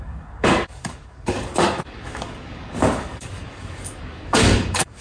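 A series of short thumps and slaps, about six of them, as tossed shoes land and knock against things. The heaviest, longest thump comes about four and a half seconds in.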